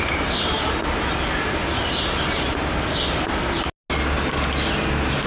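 Chinese leopard lapping water from a pool, with a few sharp, wet clicks of its tongue at the water.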